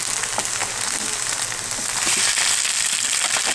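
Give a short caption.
Strips of kimbap ham sizzling in hot oil in a shallow metal pan. Tongs and a plastic spatula turning them knock and scrape against the pan now and then.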